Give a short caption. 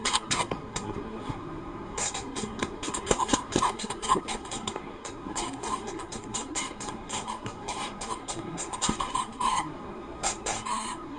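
Dog chewing a squeaky chew toy, squeaking it over and over in quick runs with short pauses.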